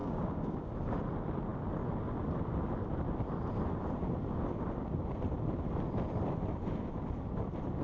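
Steady street traffic noise mixed with wind buffeting the microphone, an even low rumble with no distinct events.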